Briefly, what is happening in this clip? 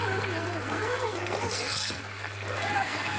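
Shallow creek water trickling and gurgling, with a steady low hum underneath.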